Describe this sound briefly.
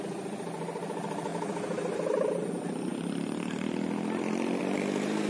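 Sendaren.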